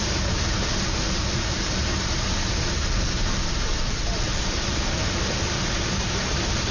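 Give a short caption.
Steady hiss of steam from a standing steam locomotive.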